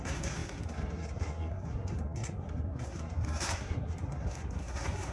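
Irregular scraping strokes from hand prep work on the house exterior, over a steady low rumble.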